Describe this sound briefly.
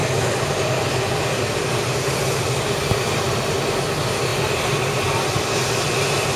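Steady running noise of a steam-hauled train, heard from an open carriage window as the Peppercorn A1 Pacific 60163 Tornado works it slowly round a curve. It is an even rumble and rush with no clear exhaust beat or sudden sound.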